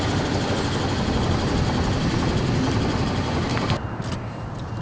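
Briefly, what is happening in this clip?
A car driving up, a steady rush of engine and tyre noise.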